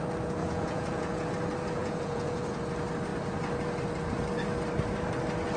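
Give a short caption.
Rice combine harvester running steadily, its engine noise even throughout with a steady whine over it.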